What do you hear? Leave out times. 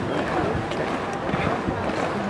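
Background murmur of onlooker voices with scattered sharp clicks and taps of guards' boots on cobblestones.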